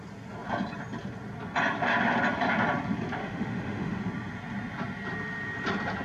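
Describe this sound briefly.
Komatsu PC350 hydraulic excavator's diesel engine running steadily under load as its bucket digs into a pile of large boulders.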